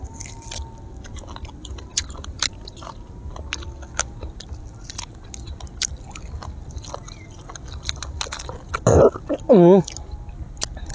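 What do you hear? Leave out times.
A person chewing and biting grilled duck, with many small crunches and smacking clicks.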